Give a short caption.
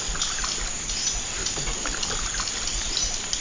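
Water splashing and trickling.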